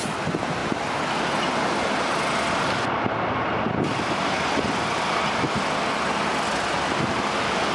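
Wheel loader's diesel engine running as it works avalanche snow off the road, heard under a steady, loud rushing noise.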